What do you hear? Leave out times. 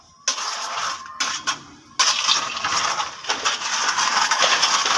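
Mason's trowel scraping and spreading wet gravel concrete on a slab, in irregular gritty strokes that start and stop.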